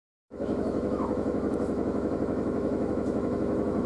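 London Metropolitan Electric Tramways tramcar 331 running, heard from its driver's platform: a steady mechanical hum with a fast, even pulse and a steady tone, cutting in suddenly about half a second in.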